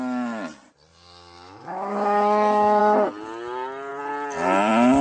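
Cattle mooing: about four long moos one after another, each dropping in pitch as it ends.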